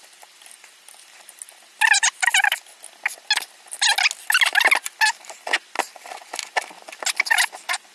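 Black electrical tape being pulled off and wrapped around a wire: a run of short, scratchy, crackling bursts, some with a thin squeak. They start about one and a half seconds in and stop about a second and a half before the end.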